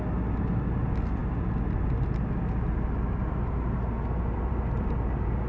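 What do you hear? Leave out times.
Steady road noise inside a moving car's cabin, the low rumble of tyres and engine at motorway speed.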